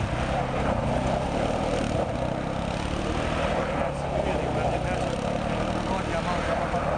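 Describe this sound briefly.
Kymco Maxxer 300 quad's single-cylinder four-stroke engine running under throttle at fairly steady revs while the ATV drifts in circles on loose gravel.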